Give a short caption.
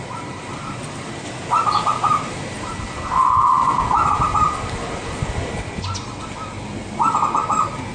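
Zebra dove (perkutut) singing.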